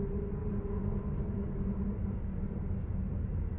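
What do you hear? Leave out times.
Stadler RABe 515 "Mutz" double-deck electric train running along the line: a steady rumble of wheels on rails, with an electric drive hum that swells and fades and a few light clicks.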